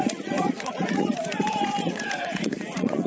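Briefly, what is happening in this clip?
Several voices shouting and calling out over each other during rugby play, indistinct and unbroken.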